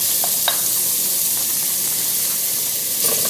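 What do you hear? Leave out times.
Chopped onion and garlic sizzling in hot olive oil in an aluminium pot, being sautéed; the sizzle eases slowly. A wooden spoon stirring them scrapes and knocks against the pan now and then.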